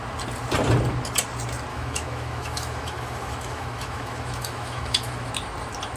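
Electric fan running with a steady low hum, under scattered soft clicks and lip smacks of people eating mango slices close to the microphone. One louder, brief noise about half a second in.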